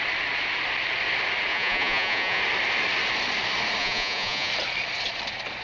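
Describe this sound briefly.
Police pickup truck rolling past on a cobbled street: a steady hiss of tyres and road noise that swells as the truck comes closest.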